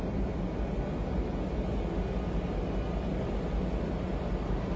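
Steady, loud rumbling noise aboard a moving boat: wind buffeting the phone's microphone over the low running of the boat's engine.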